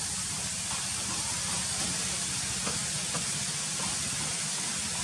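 Steady, even hiss with a low rumble underneath and a few faint ticks, unchanging throughout.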